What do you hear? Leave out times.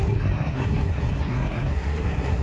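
Loud, steady road and engine noise of a vehicle running at expressway speed, heavy in low rumble.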